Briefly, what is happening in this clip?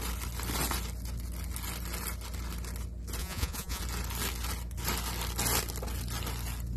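Thin plastic crinkling and rustling as disposable shower caps are handled and pulled from their clear plastic bag.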